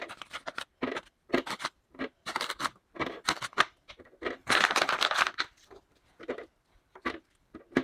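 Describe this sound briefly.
Soil sponges being pushed by hand into the plastic grow baskets of a hydroponic garden: an irregular run of short scratching, rustling and clicking sounds.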